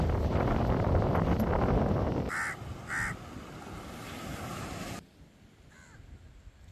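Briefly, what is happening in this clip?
Surf washing on a beach with wind on the microphone.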